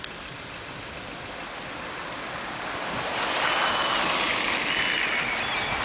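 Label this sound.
vehicle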